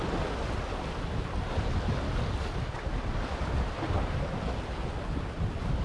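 Wind buffeting the microphone with a steady, flickering low rumble, over small sea waves washing against the jetty rocks.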